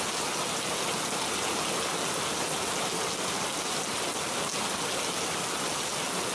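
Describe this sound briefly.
Steady rain: an even hiss with a few sharper drop ticks.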